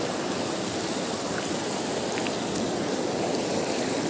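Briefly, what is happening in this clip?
Fast river water rushing over boulders close to the microphone: a loud, steady whitewater noise.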